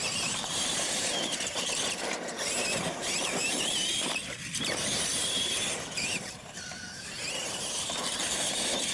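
Two R/C monster trucks racing side by side on dirt, starting sharply at the launch: a high, wavering whine from their drivetrains over a steady rush of noise.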